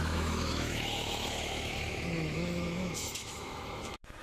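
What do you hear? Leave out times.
Road traffic close by: the engine of a three-wheeled CNG auto-rickshaw approaching and going past, with road noise.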